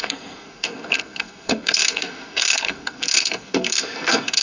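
Hand ratchet clicking in a run of short bursts, about six of them, as it is swung back and forth to tighten connecting-rod cap nuts.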